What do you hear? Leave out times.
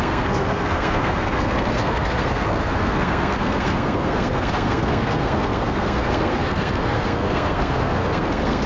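Road and wind noise of a moving car: a loud, steady low rumble that does not change.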